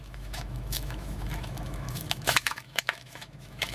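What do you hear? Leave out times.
Plastic and card retail packaging of a Zippo fuel canister crinkling and tearing as it is pulled open by hand, in irregular bursts of crackle and rustle with quieter pauses between.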